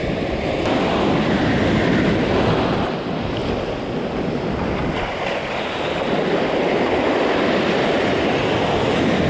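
Ocean waves breaking and whitewater washing over shallow rocks, a steady rushing surf that swells and eases.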